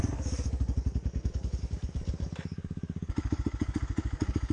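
Single-cylinder four-stroke ATV engine idling, a steady low thumping at about nine beats a second.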